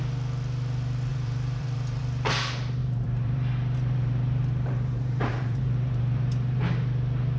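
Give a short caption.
A steady low machine hum, with scattered light metallic clicks and taps as steel hydraulic hard lines are handled and fitted.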